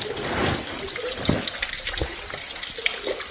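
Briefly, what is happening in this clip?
Water trickling and dripping steadily.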